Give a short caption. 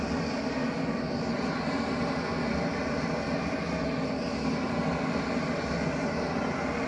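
Gas heating torch flame burning with a steady, even noise and faint steady tones as it preheats the H11 tool-steel ram to 150–200 °C before welding.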